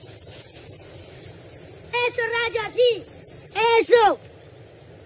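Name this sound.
cow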